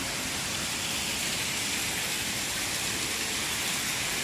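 Steady rush of water splashing in an indoor fountain, an even hiss without pauses.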